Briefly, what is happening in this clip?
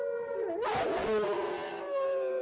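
Rottweiler howling.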